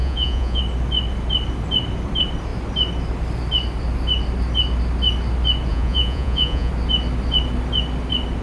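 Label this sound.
animal call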